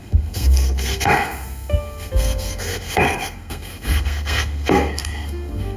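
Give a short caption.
A large kitchen knife slicing through a whole eggplant.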